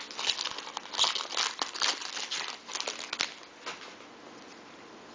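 Foil wrapper of a Bowman jumbo baseball card pack crinkling as it is opened by hand, the crinkling stopping about four seconds in.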